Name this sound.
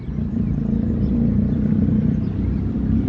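vehicle engine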